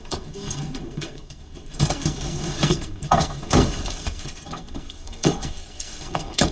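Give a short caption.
Cardboard box being unpacked by hand: packaging rustling and scraping, with scattered knocks of parts and box against the desk.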